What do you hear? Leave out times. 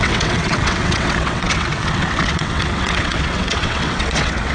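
HO scale model train running along the track.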